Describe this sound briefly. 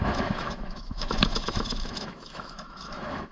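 Handling noise as a bass is unhooked with pliers on the floor of an inflatable kayak: scraping, rattling and a few sharp knocks of the hooks, pliers and fish, over a rumble of wind on the microphone.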